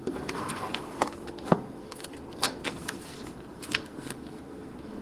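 Paper stickers being peeled from their backing and pressed onto a journal page by hand: soft paper rustling with a scattering of small clicks and taps.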